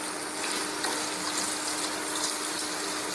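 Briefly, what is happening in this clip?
Chicken and masala sizzling in a nonstick pot as they are stirred with a wooden spatula, with a few light scrapes and knocks of the spatula, over a faint steady hum.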